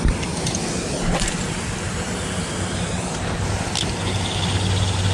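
Spinning rod and reel handled close to the microphone: a heavy thump near the start, then two sharp clicks, and a low steady whir in the second half as the reel handle is cranked.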